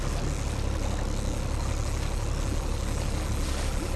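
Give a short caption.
Small fishing boat's engine running steadily at trolling speed, a low drone under the hiss of wind and water on the boat.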